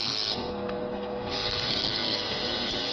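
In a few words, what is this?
tattoo machine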